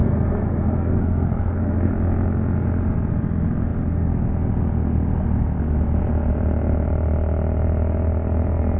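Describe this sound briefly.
Honda CBR500R's parallel-twin engine running steadily while riding, with a constant low hum that holds the same pitch throughout.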